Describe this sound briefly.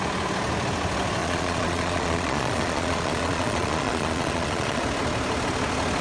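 Freightliner M2 106 truck engine idling steadily, a constant low hum.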